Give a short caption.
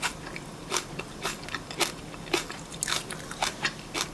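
Crunching and chewing of a raw green onion stalk (Korean daepa): a steady run of crisp crunches.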